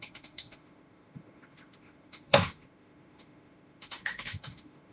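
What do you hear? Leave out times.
Computer keyboard being typed on, faintly, in short bursts of keystrokes.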